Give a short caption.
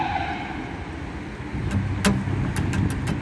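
Street sounds.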